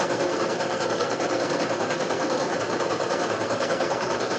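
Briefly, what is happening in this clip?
Embroidery machine stitching: a steady, rapid run of needle strokes clacking at an even pace.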